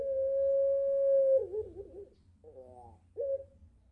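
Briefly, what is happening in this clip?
Young ringneck (Barbary) dove, a 'puter', giving two long drawn-out calls.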